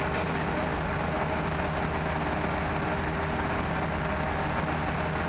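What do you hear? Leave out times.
Sherp ATV's diesel engine running at a steady speed as the vehicle wades through marsh water, heard from inside the cab as a constant, even drone.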